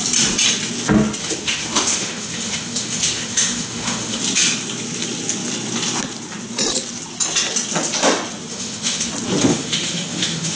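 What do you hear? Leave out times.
Metal spoon clinking and scraping against a ceramic plate while scooping up fried rice, in a run of irregular sharp clicks.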